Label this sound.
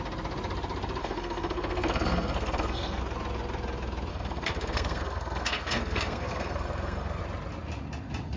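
tractor engine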